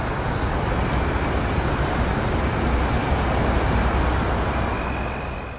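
Crickets trilling in a steady, high, unbroken chorus, with a fainter lower note and a low rumble underneath; it fades out near the end.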